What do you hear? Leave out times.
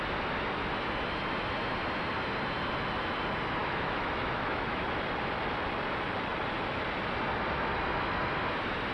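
Eachine Wizard X220 FPV racing quadcopter in flight, heard from its onboard camera: motors and propellers whining over a dense rushing noise, the pitch rising and falling as the throttle changes.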